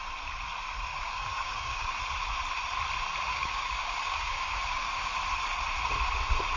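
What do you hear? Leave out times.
Shallow stream water rushing and splashing steadily over smooth rock slabs at a small waterfall cascade.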